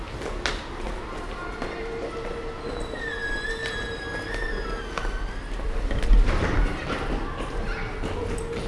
Schiltigheim, France - Vers le bâtiment B
Recorded by the children of Mermoz School in Strasbourg, using a parabolic reflector and Zoom H1 recorder, after the little tour of the schoolyard activities, they went back to building B, using doors and stairs.